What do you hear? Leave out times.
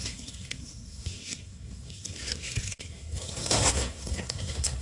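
Crackling and rustling of dry leaf litter and debris being disturbed by hand.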